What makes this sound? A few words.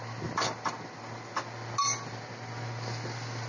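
utensils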